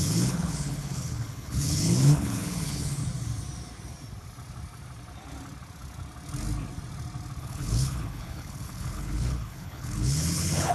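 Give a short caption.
A 2012 Ram 2500's 6.7 Cummins inline-six turbo diesel, with a 4-inch exhaust pipe and muffler on the stock tune, running steadily heard from beneath the truck.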